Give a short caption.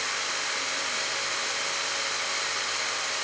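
BGA rework station running steadily after a laptop GPU has been lifted from its board: an even fan-and-air noise with a low hum underneath, unchanging throughout.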